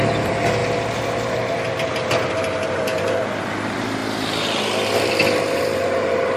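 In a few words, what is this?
steam whistle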